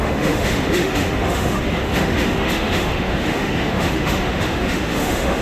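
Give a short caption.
New York City subway express train running along the platform: a steady loud rumble with the wheels clicking over the rail joints.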